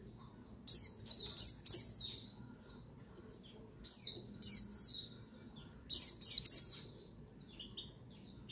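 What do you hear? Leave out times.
White-eye (pleci) calling.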